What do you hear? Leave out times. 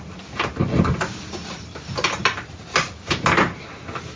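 Irregular knocks, bumps and rustling as a mattress and its plywood bed platform are lifted and handled.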